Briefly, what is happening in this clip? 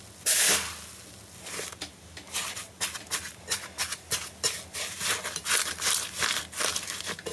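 Slime being worked by hand, with dense crackling and popping as hands knead and press a puffy inflated slime.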